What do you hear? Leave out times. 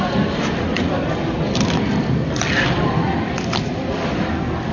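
Paper pull-tab tickets being opened by hand: a quick series of short, sharp paper snaps and rips as the tabs are pulled back, over the chatter of a room full of people.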